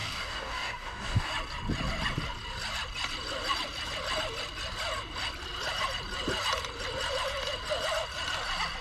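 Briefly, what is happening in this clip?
Small waves lapping and gurgling against the hull of a small boat at sea, a steady low wash with small irregular splashes.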